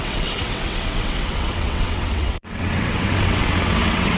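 Road traffic at a busy junction: trucks and cars passing with their engines running. The sound cuts out abruptly for a split second about halfway through, then resumes with a steady low engine drone under the traffic.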